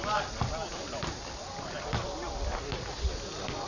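Irregular sharp thumps of a ball being kicked or struck on the pitch, about eight in four seconds, with voices talking in the background.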